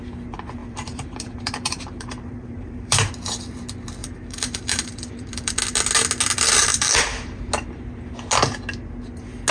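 A plastic toy strawberry being cut with a toy plastic knife on a plastic cutting board. It opens with scattered plastic taps and clicks. About five and a half seconds in, the velcro holding the halves together rips with a crackle that ends in a sharp snap as they come apart, and the pieces are then tapped down on the board.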